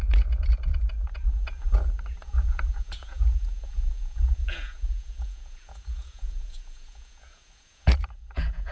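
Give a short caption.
Wind rumbling on the microphone of a handlebar-mounted camera on a moving bicycle, with scattered knocks and rattles from the bike over rough ground.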